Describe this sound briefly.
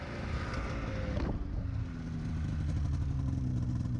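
Snowmobile engine running at speed, its pitch sweeping up and back down several times as the throttle is opened and eased.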